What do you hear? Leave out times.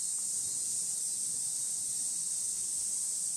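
Cicadas calling in a steady chorus: one continuous high hiss that holds unchanged throughout.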